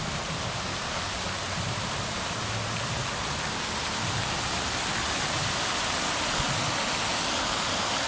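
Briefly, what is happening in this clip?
Steady rushing of running water.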